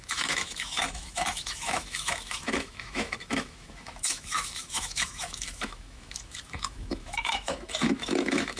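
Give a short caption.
Clear ice cubes clinking and scraping against each other and the plastic tub as a hand picks through them, with crunching of hard ice being chewed.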